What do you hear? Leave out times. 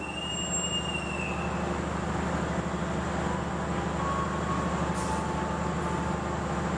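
A diesel passenger train stands at the platform with its engines running in a steady low hum.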